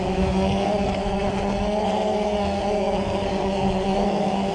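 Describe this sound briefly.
DJI Phantom FC40 quadcopter's motors and 9450 propellers whining steadily in flight, heard from the onboard GoPro, the pitch shifting slightly as the motor speeds change.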